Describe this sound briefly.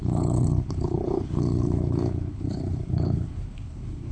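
Tuxedo cat purring loudly.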